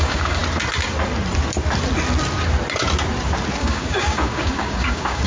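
Stainless steel pot and ladle clinking and a plastic bag crinkling as broth is poured into the bag and the pot is set down. There are several sharp clicks, the clearest about a second and two and a half seconds in, over a steady low rumble.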